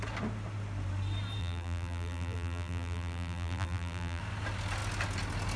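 A Case backhoe loader's diesel engine runs with a steady low drone as the machine digs. A few sharp knocks sound over it, about half a second in, near four seconds and after five seconds.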